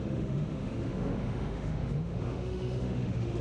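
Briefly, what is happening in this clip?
Several historic GT and sports racing car engines idling and being revved as the cars roll out of the paddock, the pitch rising and falling with each blip.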